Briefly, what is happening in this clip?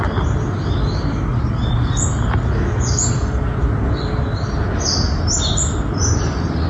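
GEC CS/78/Q 1400 mm ceiling fan running steadily with a low hum and the bearing noise it has always had, from worn bearings, under constant bird chirping.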